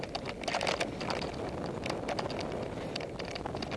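Mountain bike ridden over dirt singletrack, heard from a mounted action camera: tyres rolling over dirt and rocks with a constant run of quick rattles and clacks from the bike, and wind rushing on the microphone.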